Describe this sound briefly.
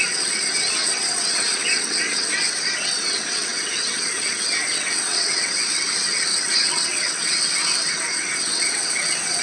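Chorus of insects: a continuous high, shrill buzz that weakens and strengthens a few times, over a pulsing chirping trill, with scattered short bird chirps.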